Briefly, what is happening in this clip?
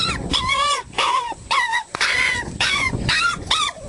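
Five-week-old Staffordshire bull terrier puppies yipping over and over.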